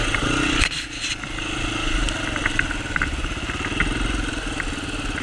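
Dirt bike engine running at low, steady revs, with one sharp knock about a second in.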